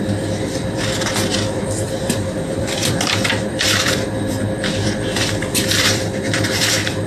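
Paper sheets on a clipboard rustling as they are lifted and leafed through, in several short rustles, most of them in the second half, over a faint steady hum.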